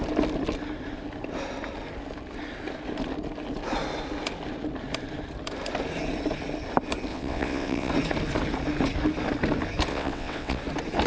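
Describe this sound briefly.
Mountain bike rolling fast down a dry dirt trail: tyres on loose dirt and gravel under a steady hum, with frequent clicks and rattles from the bike over bumps.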